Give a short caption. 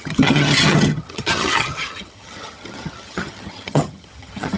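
Horse gear and other items being pulled off locker shelves and dropped on the floor: rustling and scraping of fabric and packaging, with two sharp knocks.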